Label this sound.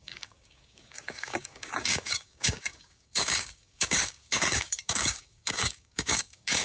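hand trowel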